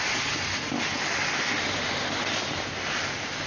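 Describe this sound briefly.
Glossy nylon down jackets rustling and swishing as a hand squeezes and rubs the puffy fabric.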